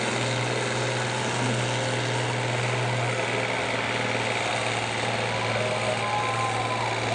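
International Harvester 1066 Turbo's six-cylinder turbocharged diesel engine running flat out under heavy load as the tractor drags a weight-transfer pulling sled. The engine note stays loud and steady.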